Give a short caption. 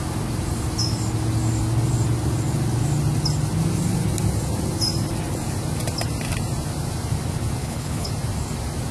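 Outdoor background sound: a low, steady hum with short, high chirps coming at irregular intervals.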